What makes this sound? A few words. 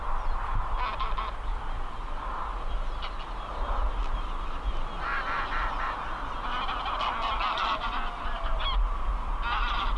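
geese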